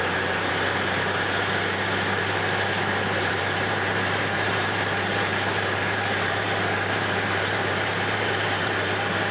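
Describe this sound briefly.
Borewell drilling rig running steadily while drilling: a diesel engine's continuous drone, with a steady hiss and spatter of slurry being blown out of the bore.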